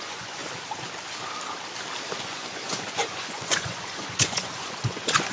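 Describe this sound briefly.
Shallow stream running over stones.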